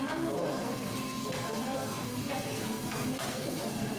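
Food sizzling on a hot teppanyaki griddle as it is stirred and turned, with a few sharp clicks, the loudest about three and a half seconds in.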